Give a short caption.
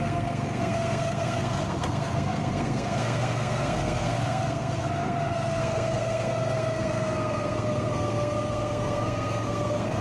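Go-kart's small petrol engine running steadily at speed.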